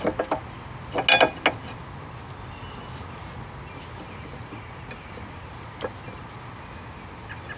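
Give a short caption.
Rear disc brake pads and caliper of a Mercedes ML350 being handled.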